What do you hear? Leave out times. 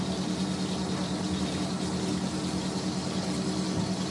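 A steady low mechanical hum that changes in character at the video's cuts.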